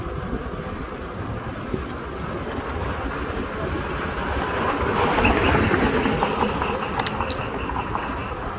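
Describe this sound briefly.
Wind and road rumble from riding along a city street, with scattered rattling clicks.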